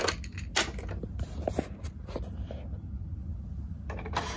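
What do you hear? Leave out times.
Scattered sharp clicks and clacks of hard plastic parts and die-cast toy cars being handled on a Tomica toy parking garage playset, some coming in quick runs.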